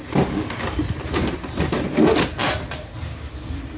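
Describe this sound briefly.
Plastic desk clock being handled on a tabletop: irregular light knocks and scrapes of its hinged plastic panels.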